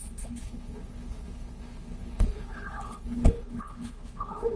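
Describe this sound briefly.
Wooden graphite pencil scratching faintly over drawing paper in repeated sketching strokes.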